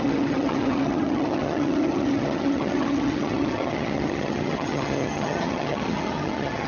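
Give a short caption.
JR 485-series electric multiple unit pulling out and running past, with a steady low hum of its running gear.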